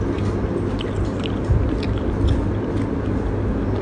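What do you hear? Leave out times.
A person chewing a mouthful of Hawaiian pizza up close, with many small wet mouth clicks and smacks.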